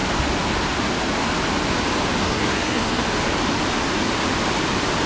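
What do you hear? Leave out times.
River rapids rushing: a steady wash of white water.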